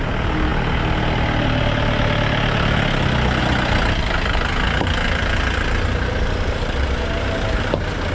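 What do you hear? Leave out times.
A motor vehicle's engine running steadily.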